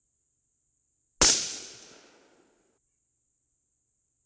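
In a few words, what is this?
rifle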